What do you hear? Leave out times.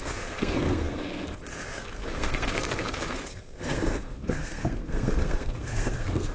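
Canyon Sender downhill mountain bike rattling down a rough dirt and rock trail at speed: a continuous clatter of chain, frame and suspension with tyres crunching over loose ground, over a steady low rumble.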